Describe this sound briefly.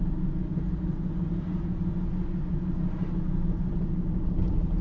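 A car driving, heard from inside the cabin: a steady low engine hum over road rumble.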